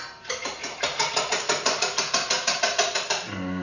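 Wire whisk beating liquid in a stainless steel mixing bowl: quick, even metal clinks, about five strokes a second, that stop near the end.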